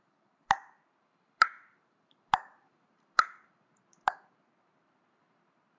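A run of evenly spaced hollow plopping clicks, a little under one a second, each with a short ring. They stop after the sixth, about four seconds in.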